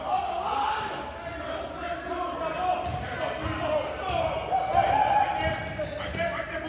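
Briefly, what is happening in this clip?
A basketball being dribbled and bounced on a gym court, mixed with players and spectators talking and calling out in an echoing hall.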